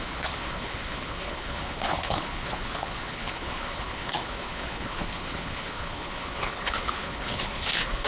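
Light, scattered clicks and taps of kitchenware as slices of boiled pork are laid by hand from a plastic colander onto noodles in bowls, with a small cluster of taps near the end, over a steady background hiss.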